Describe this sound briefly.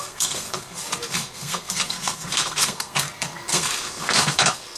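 Light, irregular clicking and tapping of a small screwdriver on screws and the plastic laptop case.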